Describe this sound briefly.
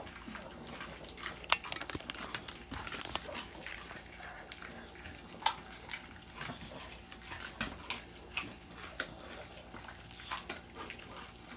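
A small dog chewing a treat: faint, irregular crunches and clicks.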